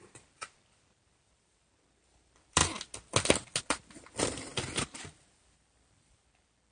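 Bubble wrap and plastic packing crinkling and rustling as the package's contents are handled, a busy burst of crackling lasting about two and a half seconds from about two and a half seconds in, after a few faint clicks.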